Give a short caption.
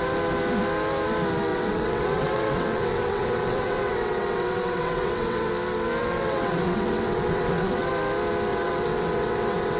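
A mini H quadcopter's four Tiger 1806 2300KV brushless motors spinning Gemfan 5x3 propellers, heard through its onboard camera: a steady whine made of several close pitches that shift with throttle.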